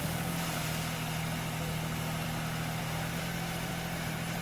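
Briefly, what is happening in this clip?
Engine of an Alpha Boats FX6 aquatic weed harvester running steadily as the paddle-wheel craft moves through the water.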